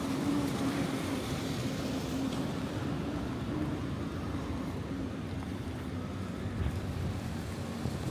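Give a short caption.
City street traffic on rain-wet roads: a steady wash of passing cars and tyre noise, with one engine's low hum drifting slowly down in pitch.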